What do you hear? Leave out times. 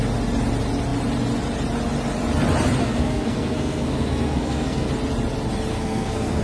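Truck-mounted crane's diesel engine running steadily as it hoists a cut section of concrete chimney.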